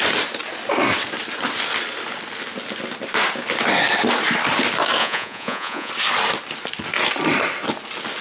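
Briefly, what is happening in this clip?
Cardboard shipping box being torn open by hand, its flaps ripped back, with tissue paper crinkling inside. The sound comes in irregular bursts of tearing and rustling.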